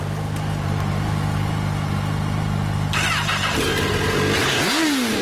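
Honda CBR1000RR's inline-four engine idling steadily, then blipped once about three and a half seconds in, its note rising and falling in pitch.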